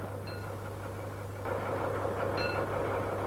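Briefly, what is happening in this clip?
Hand-cranked level-crossing barrier winch being turned.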